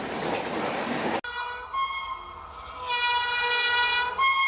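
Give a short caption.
An Indian Railways coach train rushing past at speed, a loud steady rush of wheels and air.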